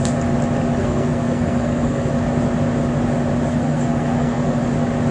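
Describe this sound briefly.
Steady background hum and hiss with a constant low tone, like a fan or air conditioner running in the room.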